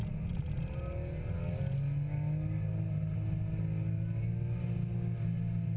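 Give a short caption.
BMW E46 M3's 3.2-litre straight-six engine, heard from inside the cabin, revving up and falling back again and again as the car is driven hard through an autocross cone course.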